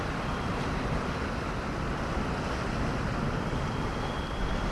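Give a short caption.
Steady rush of wind buffeting the microphone, with sea surf washing underneath.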